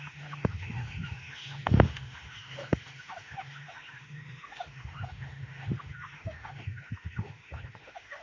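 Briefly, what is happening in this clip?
Young grey francolins giving many short, soft chirping calls, scattered and overlapping.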